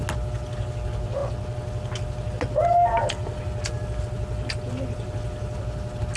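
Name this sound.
chicken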